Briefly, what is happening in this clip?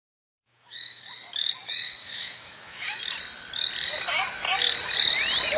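Silence.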